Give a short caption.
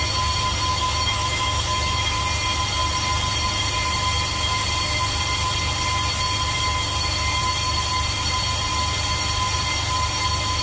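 Brake disc lathe skimming a new Zimmermann brake disc: a steady high whine over a constant hiss. The disc is being machined true because it developed runout.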